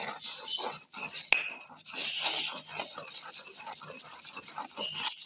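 Pestle grinding white powder in a small mortar, with quick irregular scraping and knocking strokes under a steady high whine.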